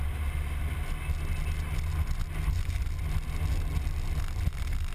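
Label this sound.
car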